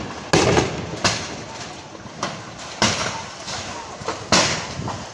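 Loud explosive bangs, five strong ones spread over about five seconds with a few fainter cracks between, the first two the loudest, each trailing off in a short echo.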